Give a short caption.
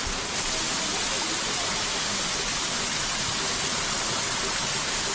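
Water pouring from the long row of 108 spouts in a stone wall and splashing into the channel below: a steady, even rush of falling water.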